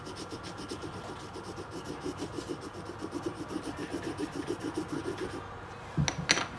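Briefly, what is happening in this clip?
Pencil scribbling on sketchbook paper in quick, even back-and-forth strokes, as when shading.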